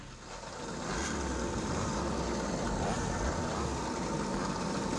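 Several small GoPed GoQuad engines idling together, a steady drone.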